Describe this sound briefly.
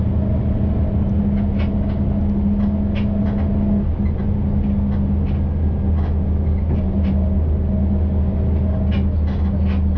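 City bus in motion, heard from inside the cabin: a steady low engine and road rumble.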